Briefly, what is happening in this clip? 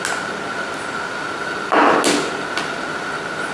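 Small clicks and taps of a watch strap tool and rubber watch strap parts being handled and set down on a hard tabletop, about nine in all, irregularly spaced.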